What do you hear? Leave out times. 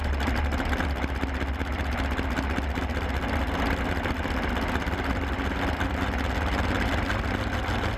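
Small racing garvey's motor running hard under way.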